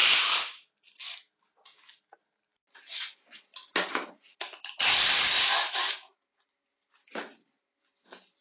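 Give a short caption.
Scattered clicks and clatters of pliers and small plastic and metal parts as a Ryobi ESK-3500 chainsaw is taken apart by hand.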